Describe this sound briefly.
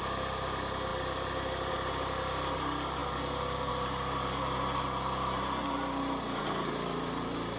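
Air-over-hydraulic ram's air-driven pump running steadily, raising the brake leaf to bend 1/8-inch aluminum sheet.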